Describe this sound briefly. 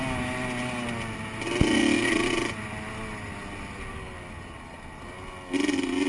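Honda CR85 two-stroke dirt bike engine revving hard around a motocross track. Its pitch climbs again and again, broken by gear shifts and throttle chops.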